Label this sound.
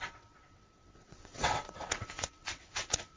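gun vise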